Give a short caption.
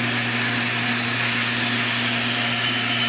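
Miniature railway locomotive's engine running steadily with an even, unchanging drone.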